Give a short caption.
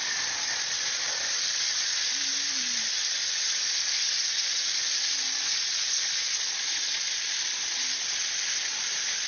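Garden hose spray nozzle jetting water onto the coil fins of an outdoor air-conditioner condenser unit, washing the coil.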